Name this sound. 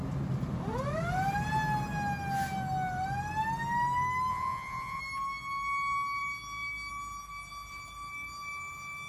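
siren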